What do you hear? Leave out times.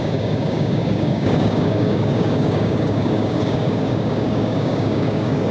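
Steady roar of jet engines and rushing air inside the cabin of an Embraer E175 during its climb-out after takeoff, heard from a seat over the wing. The aircraft's General Electric CF34-8E turbofans are running at climb power, with no change in pitch or loudness.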